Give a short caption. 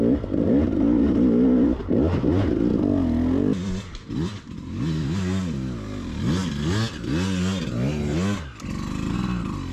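2015 KTM 300 EXC two-stroke enduro engine being ridden on a rocky woodland trail, revving up and down constantly as the throttle is worked.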